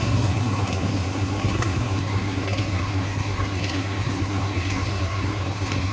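A steady low hum with a thick curry gravy simmering in a pan.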